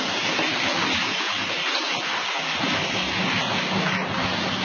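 Water spray from a hand-held hose nozzle hissing steadily against the coil of a wall-mounted split air conditioner as the coil is washed.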